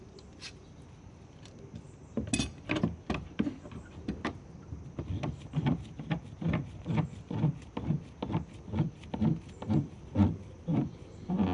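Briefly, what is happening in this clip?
Screw bar clamps being tightened on a glued wood layup.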